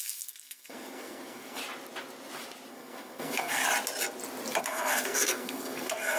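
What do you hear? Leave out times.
Kitchen work: clinks and knocks of a stainless steel steamer pot and metal utensils, and a steady sizzle of finely chopped pieces frying in a pan of oil.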